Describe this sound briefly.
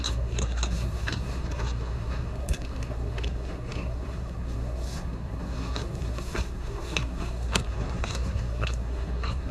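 Close-miked chewing of spaghetti and meatballs: many short wet mouth clicks and smacks, over a steady low hum.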